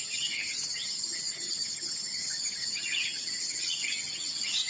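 Insects chirping in a steady, high-pitched chorus, with a few short chirps scattered over it.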